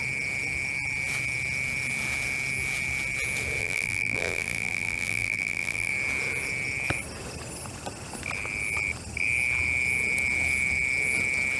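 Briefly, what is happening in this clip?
An insect trilling in one steady, unbroken high note.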